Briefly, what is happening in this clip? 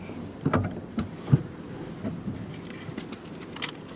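Handling noise from hands working the rear seat cushion and its upholstery back into place.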